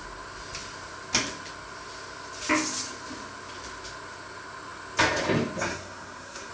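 Kitchen handling sounds: a sharp click, then a few clunks and knocks as a metal baking tray is lifted off a wooden worktop and put away. The loudest cluster of knocks comes about five and a half seconds in.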